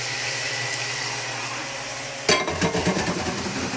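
Raw diced chicken sizzling in hot oil in a nonstick pan, a steady hiss. About two and a half seconds in, a louder run of clattering and knocks from kitchen items being handled cuts in over the sizzle.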